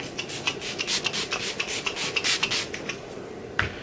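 Pump bottle of Milani Make It Last setting spray spritzed over and over in quick succession: a rapid run of short hissing sprays, about five a second, stopping about three seconds in. A single click follows near the end.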